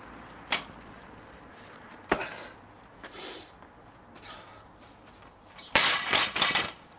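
Loaded barbell with rubber bumper plates knocking sharply twice during the snatches, then dropped onto a rubber mat about five and a half seconds in, where it lands with a loud knock and rattles and bounces for about a second.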